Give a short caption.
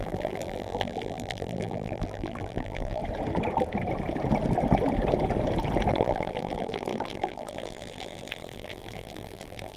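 Underwater breathing of scuba divers.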